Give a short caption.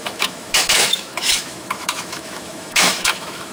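Irregular clicks and taps of a small flathead screwdriver tip working a part sideways out of a sunroof guide track, with a few sharper clicks among them.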